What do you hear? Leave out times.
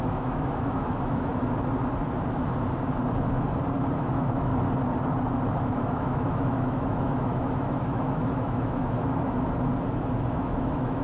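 Steady road and engine drone heard inside a car driving on a highway, picked up by the dashcam's microphone.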